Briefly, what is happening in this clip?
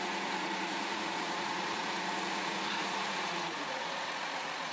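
Ponsse Buffalo forestry forwarder's diesel engine running as the machine is driven up onto a lowbed trailer.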